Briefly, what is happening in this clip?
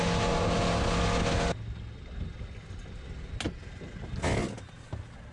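A boat's outboard engine running steadily at speed with rushing wind and water.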